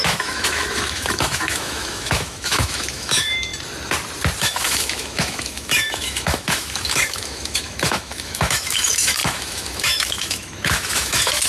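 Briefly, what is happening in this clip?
Hand tools striking the concrete and brick of a grave's covering.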